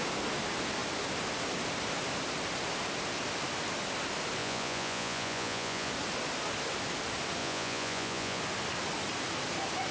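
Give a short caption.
Düden Waterfall's water pouring down: a loud, steady rush of noise with no let-up.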